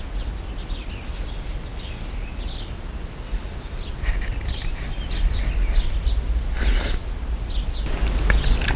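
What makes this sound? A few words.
birds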